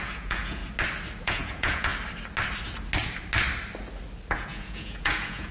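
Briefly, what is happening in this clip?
Chalk writing on a chalkboard.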